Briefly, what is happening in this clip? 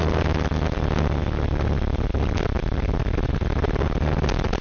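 Cagiva River 600's big single-cylinder engine running steadily on the move, heard from inside a side pannier: muffled and heavily distorted, the recorder's level overloaded past its limit.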